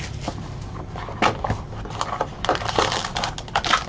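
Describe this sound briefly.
A trading-card box is opened and the foil-wrapped pack inside is torn open and crinkled by hand.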